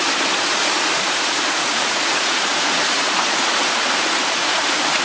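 Small waterfall splashing steadily into a rocky pool: an even, unbroken rush of falling water.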